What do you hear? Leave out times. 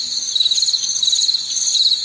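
Crickets chirping.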